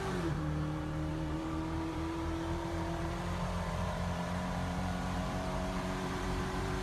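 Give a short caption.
Supercharged Toyota Tundra 5.7L V8 accelerating hard at high rpm, heard from inside the cab.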